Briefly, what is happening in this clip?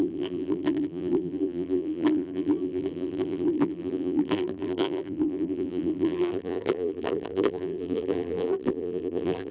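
Fireball racing dinghy planing fast through waves: a loud, steady, muffled rush of water and wind along the hull, broken by frequent sharp slaps and splashes of spray.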